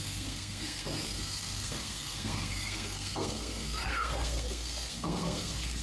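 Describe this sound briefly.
Thin slices of meat sizzling steadily on the grates of a gas grill.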